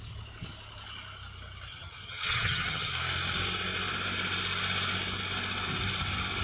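Tractor engine running steadily under load while tilling the field, heard from a distance. It is faint at first and comes in clearly about two seconds in.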